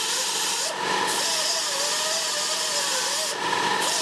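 Die grinder with a small abrasive wheel grinding into a steel motorcycle drive chain link, throwing sparks, to cut off extra links and shorten the chain. A steady high grinding hiss over a motor whine that wavers in pitch as the wheel loads up. The grinding breaks off briefly about a second in and again near the end.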